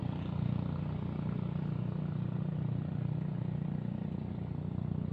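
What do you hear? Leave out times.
Boat engine running steadily with a low drone that slowly fades away, as a passing boat moves off.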